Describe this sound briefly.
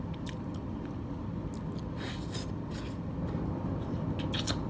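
Close-miked chewing and lip smacks while eating steamed blue crab meat, over a steady air-conditioner hum.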